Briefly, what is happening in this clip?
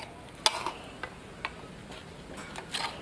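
Metal utensils clinking and knocking against cookware during cooking: a handful of separate ringing strikes.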